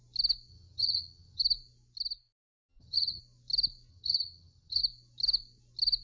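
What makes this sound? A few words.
cricket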